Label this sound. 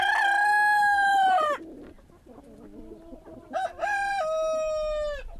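rooster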